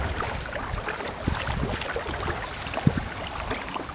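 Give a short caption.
Kayak paddle strokes splashing and river water rushing through a riffle.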